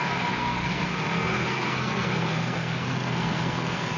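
Steady city street background noise: a constant low hum and hiss of traffic, with no distinct events.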